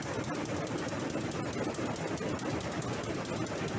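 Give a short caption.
A jacquard machine on a high-speed rapier loom running: a loud, steady, fast mechanical clatter with no let-up.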